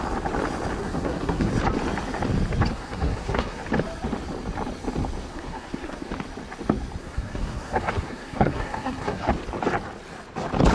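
Mountain bike riding down a trail: tyres rumbling over the rough surface and the bike rattling and knocking over bumps, with wind buffeting the microphone.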